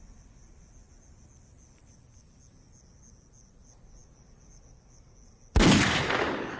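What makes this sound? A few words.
boom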